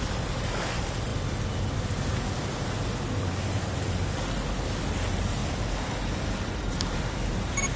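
Steady wash of sea water and wind around a small boat at sea, with some wind noise on the microphone.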